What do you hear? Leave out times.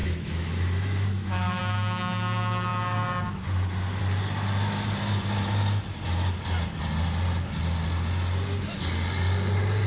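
Caterpillar diesel engine of a 1983 Peterbilt 362 cabover running hard as the truck is driven in donuts on snow, blowing black smoke.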